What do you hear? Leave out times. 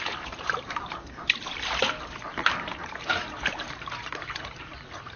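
Farm poultry calling in quick runs of short calls.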